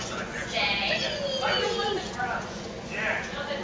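Indistinct voices talking, with a drawn-out vocal sound that falls in pitch about two seconds in.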